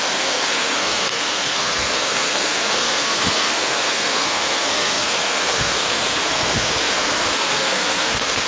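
Steady, even rush of a waterfall, heard as an unbroken hiss. Two light ticks come through it, near the start and near the end.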